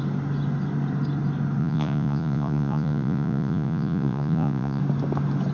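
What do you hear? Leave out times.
Hoofbeats of a two-horse carriage team trotting over grass and dirt, over a steady low hum and background voices.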